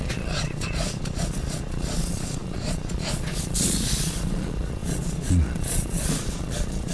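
Graphite mechanical pencil sketching on paper: short strokes scratching lightly, with a longer hiss about four seconds in, over a steady low hum.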